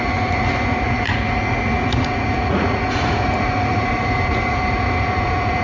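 Three short knocks, the first the sharpest, as the mold plate holding the LCD panel is handled and set down on the bench, over a steady background hum.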